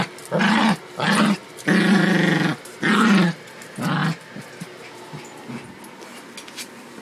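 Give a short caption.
Yorkshire terrier play-growling as it attacks a plush toy.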